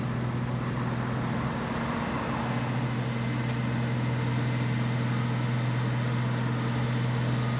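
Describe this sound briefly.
Heavy diesel engines of road-resurfacing machinery, a cold milling machine and a Volvo L60G wheel loader, running in a steady low drone.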